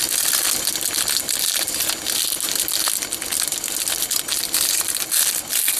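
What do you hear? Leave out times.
Cellophane wrapper of a disposable plastic fork crinkling as hands tear it open, with a foil packet rustling in the same hands. The crackling is dense and irregular.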